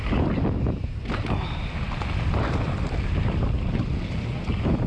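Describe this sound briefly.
Radon Jab enduro mountain bike descending a dirt singletrack: wind rushing over the helmet- or bar-mounted camera microphone, with tyre rumble on dirt and leaves and knocks from the bike over bumps.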